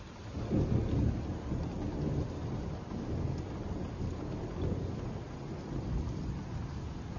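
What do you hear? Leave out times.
Steady rain with rolling thunder.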